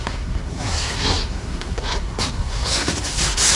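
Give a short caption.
Repeated swishing and rubbing as a carbon fishing pole is shipped back, its sections sliding through the hands and over the roller while a hooked fish is played, over a steady low wind rumble.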